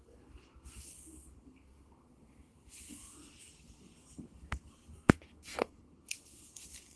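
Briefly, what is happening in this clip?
Paper notes rustling, tearing and crumpling in the hands as they are fed into a small open fire in a metal brazier, with scattered light crackles from the burning paper.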